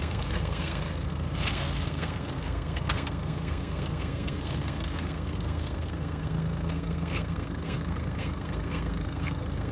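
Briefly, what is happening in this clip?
Steady low hum of a running car heard from inside the cabin, with scattered crackles and clicks of a plastic sandwich bag being handled and of chewing.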